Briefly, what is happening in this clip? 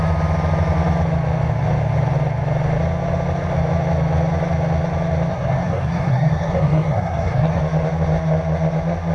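Multirotor drone's electric motors and propellers buzzing loudly, heard from the camera on the drone itself, the whine wavering up and down in pitch as the motors speed up and slow down in flight.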